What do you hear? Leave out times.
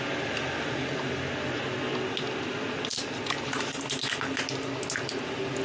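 Sharp clicks and taps from hands handling a new MacBook Pro 15-inch Retina battery pack.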